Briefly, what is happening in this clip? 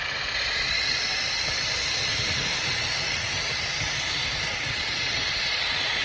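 Z scale model locomotives running on the track, a high hiss and whine whose pitch rises and falls as the trains speed up and slow down.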